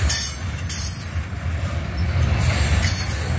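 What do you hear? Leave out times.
Freight train of covered hoppers and tank cars rolling past close by: a steady low rumble of steel wheels on rail.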